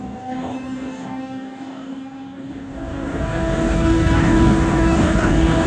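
Historic electric tram running, heard from the driver's cab: a steady motor whine in several tones over a low rumble. About two and a half seconds in, a louder, deeper rumble with a steady hum takes over.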